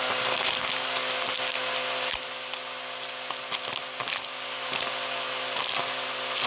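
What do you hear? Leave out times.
Vacuum cleaner running with a steady hum as its nozzle sucks up a pile of dust, fluff and crunchy debris, with clusters of sharp crackles and rattles as bits are pulled into the tube.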